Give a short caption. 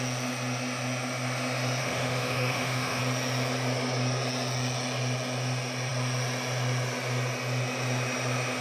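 STIHL backpack mist blowers' two-stroke engines running steadily while spraying herbicide on grass: a loud, even engine drone with a high whine over it and a slow regular throb in the hum.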